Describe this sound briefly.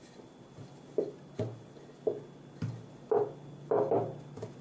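Wooden rolling pin rolling out bread dough on a countertop.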